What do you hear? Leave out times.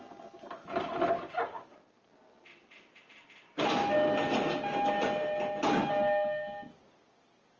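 Traction inverter and motor whine of an E231-series electric train with renewed traction equipment, heard from the floor of the motor car, gliding steadily down in pitch and fading as the train brakes to a stop at a station.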